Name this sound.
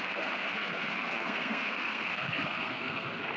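brook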